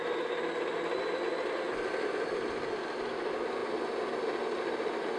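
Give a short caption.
Electric stand mixer switched on and running with its paddle beater, creaming eggs into butter and sugar for a cake batter.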